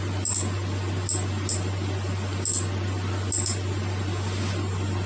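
Computer mouse button clicks, about eight, short, sharp and irregularly spaced, faint over a steady low electrical hum.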